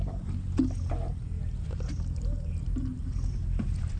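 Meat cleaver cutting raw pork belly on a wooden chopping board: one sharp knock of the blade on the board about a second in, then a few faint clicks, over a low steady rumble.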